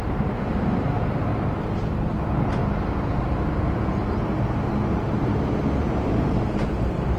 osterfeld: autobahnraststätte - the city, the country & me: motorway service area
truck parking area
the city, the country & me: october 14, 2010